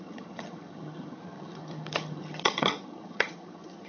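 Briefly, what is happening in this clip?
Latex modelling balloon being twisted and bent by hand: irregular short rubbing and crinkling noises of latex against latex and fingers, some sharper and louder than the rest.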